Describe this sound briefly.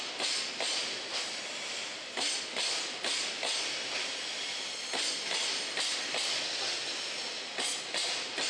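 Freight train of Taki 1000 tank wagons rolling past while departing, its wheels clacking over the rail joints in a steady run of sharp clicks. Brief high wheel squeals can be heard here and there.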